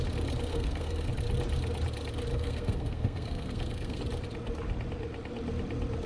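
Mercury outboard motor running steadily at trolling speed: a constant low rumble with a steady droning tone.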